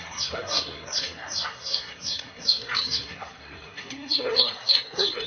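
A bird chirping over and over: a steady run of short high notes, each sliding down in pitch, about three a second.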